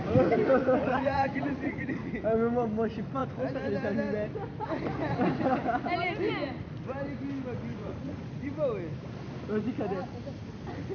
Marseille, Frankreich - Marseille, near Quai Marcel Pagnol - Baignade interdite
Marseille, near Quai Marcel Pagnol - Baignade interdite.
[Hi-MD-recorder Sony MZ-NH900, Beyerdynamic MCE 82]